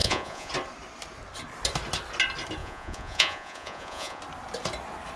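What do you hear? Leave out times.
Hands and feet knocking and clicking on the rungs of an aluminium extension ladder while someone climbs it, a scatter of irregular light knocks.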